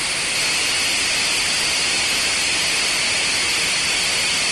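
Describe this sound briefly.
Blade 180 QX micro quadcopter's motors and propellers in flight, picked up by its onboard camera's microphone as a loud, steady hiss with a high whine.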